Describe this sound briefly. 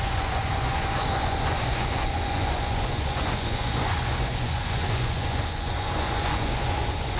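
Small four-stroke engine of a motorized bicycle running steadily at cruising speed while it is being broken in, under heavy wind rumble on the microphone.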